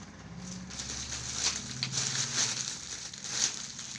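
Clear plastic packaging around a folded suit crinkling and rustling as it is handled, with sharper crackles about once a second.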